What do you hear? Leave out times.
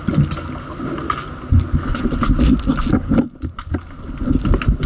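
Underwater hockey play heard through an underwater camera in a swimming pool.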